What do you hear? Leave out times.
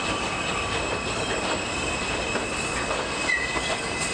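New York City subway train rolling past on a curve of elevated track, the rumble of the cars overlaid by steel wheels squealing against the rails in several long, high steady tones: flange squeal from the curve.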